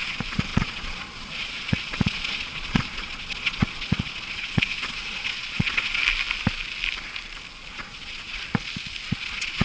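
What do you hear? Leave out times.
Bicycle tyres rolling over a gravel forest track: a steady gritty crunch with irregular knocks and rattles as the bike jolts over the loose stones.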